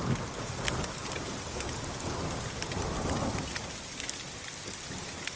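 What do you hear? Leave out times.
Rain falling, with rolling thunder. It fades in from silence.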